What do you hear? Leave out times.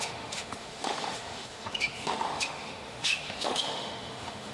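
Tennis rally on a hard court.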